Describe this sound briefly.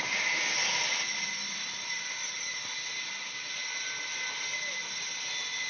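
Large vertical band saw ripping wooden boards: a steady high-pitched whine and hiss from the blade cutting, changing in tone a few times as boards are fed through.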